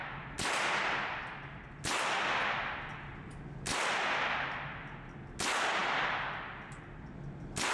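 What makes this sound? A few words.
rifle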